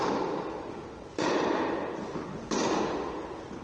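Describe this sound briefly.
Tennis ball struck back and forth by rackets in a baseline rally.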